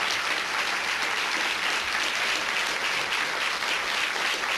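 Audience applauding steadily, a dense, even patter of many hands clapping.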